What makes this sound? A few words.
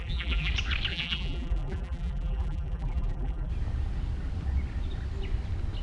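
bird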